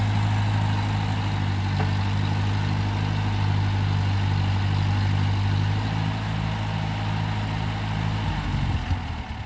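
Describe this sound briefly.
Vintage farm tractor engine running steadily at a constant speed while it carries a log on its front-end loader.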